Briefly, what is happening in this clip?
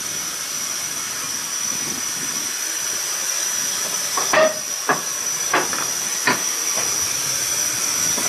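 Steam hissing steadily from the standing LMS Royal Scot class 4-6-0 steam locomotive 46100, with a thin high whistling tone in the hiss and a few sharp metallic clicks.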